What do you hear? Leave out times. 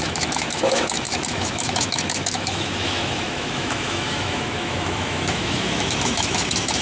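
A metal spoon beating eggs in a steel mug, clinking rapidly against the metal.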